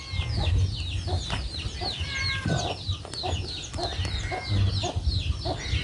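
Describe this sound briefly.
Chickens clucking, with rapid high chirping that runs on without a break. A few sharp thuds stand out where a steel digging bar strikes the soil.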